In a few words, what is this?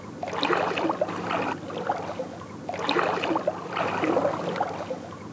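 water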